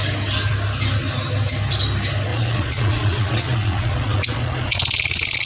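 Caged Fischer's lovebirds chirping: a string of short, high single chirps about every half second, then a rapid, loud, buzzing chatter in the last second.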